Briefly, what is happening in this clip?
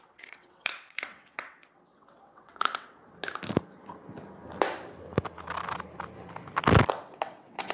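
Square pieces of slate being bitten and chewed.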